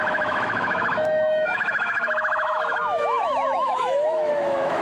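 Sirens of an ambulance and a police car sounding together. Fast yelp warbles fill the first few seconds, then slower rising-and-falling wail sweeps come in about three seconds in, over a steady traffic noise.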